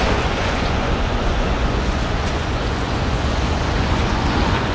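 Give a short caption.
A car at speed heard as a steady rushing noise rather than a clear engine note.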